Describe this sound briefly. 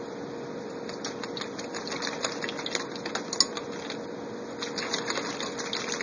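Kakariki parakeet bathing in a water dish: a faint patter of small splashes and flicks of water.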